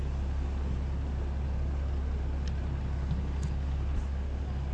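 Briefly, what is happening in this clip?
Steady low hum of a marine engine running, a constant deep drone with a few faint steady tones above it.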